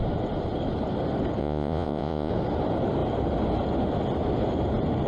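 Ocean surf surging and breaking against a rock ledge: a steady rushing noise that builds slightly toward the end.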